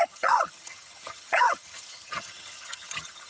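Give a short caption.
Hounds baying while running a scent trail: a string of short barks mixed with a few longer, drawn-out bays.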